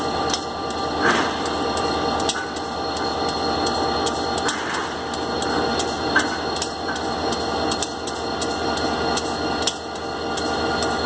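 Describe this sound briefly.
Diesel locomotive idling steadily while the turntable carrying it rotates.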